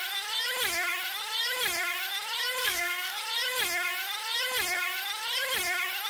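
Tether race car's small two-stroke model engine running at high revs as the car laps on its cable, its pitch dropping sharply each time it passes, about once a second.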